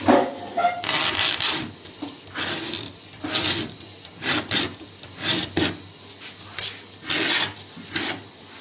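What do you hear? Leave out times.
V-sharpened needle of a homemade circle cutter scratching into a 0.8 mm sunmica laminate sheet, scoring a circle in a long run of short, repeated scratching strokes.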